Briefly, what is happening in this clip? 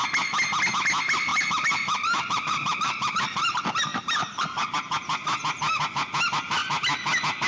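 White-tailed eagles calling: a long, rapid series of repeated high calls.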